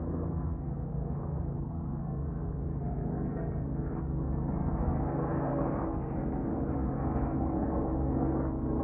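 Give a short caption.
Jet airliner flying overhead.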